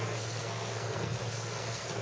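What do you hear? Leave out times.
Inflatable motorboat's engine running steadily at speed.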